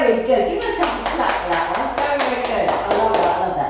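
Hands clapping in a quick, even rhythm, about five claps a second, starting about a second in, with laughing voices under it.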